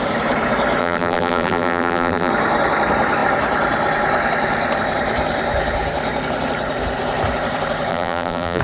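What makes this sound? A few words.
model locomotive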